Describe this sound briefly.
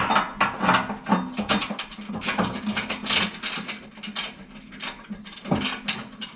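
Steel hardware clicking and rattling against a steel tractor loader bucket as bolts, flat washers and nylock nuts are fitted by hand to mount bolt-on hooks. The clatter goes in spells.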